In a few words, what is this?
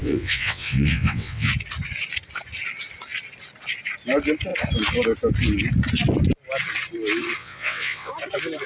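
speech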